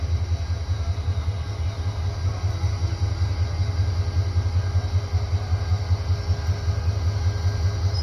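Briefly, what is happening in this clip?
Diesel locomotive running with a low, steady pulsing throb as the train approaches slowly.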